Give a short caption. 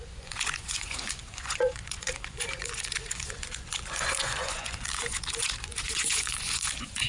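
Irregular crinkling and crackling.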